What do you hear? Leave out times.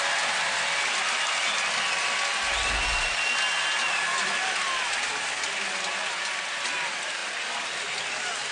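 Baseball stadium crowd cheering and applauding a home run.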